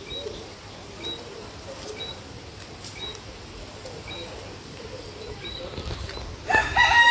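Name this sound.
rooster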